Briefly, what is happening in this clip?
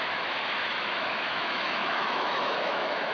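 Military jet flying past at an air display.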